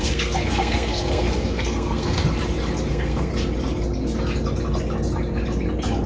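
Cloudy lactic acid bacteria serum poured slowly from a jar through a fine mesh strainer, trickling and dripping steadily into a glass measuring cup as the culture is strained.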